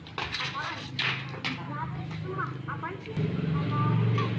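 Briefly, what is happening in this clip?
Badminton rally.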